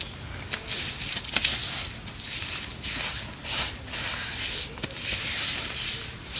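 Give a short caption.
Bare hands patting and smoothing wet mortar over a leaf-lined sand mound: soft wet pats, scattered small clicks and leaf rustles.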